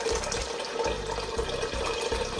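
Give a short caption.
Fermented blackberry and rhubarb must poured from a bucket into a muslin straining cloth: the liquid and fruit pulp splash and run through it steadily.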